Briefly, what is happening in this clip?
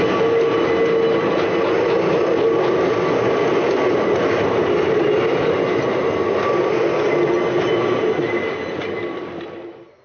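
Railway passenger coaches rolling past close by, wheels clattering on the rails with a steady squeal as they take a curve.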